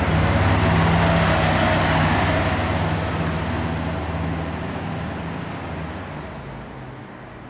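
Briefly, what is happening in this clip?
A Siemens Desiro diesel multiple unit pulls away and passes close by, its diesel engine running harder as it accelerates.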